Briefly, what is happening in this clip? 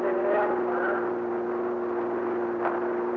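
A steady low hum of two held tones over a background hiss.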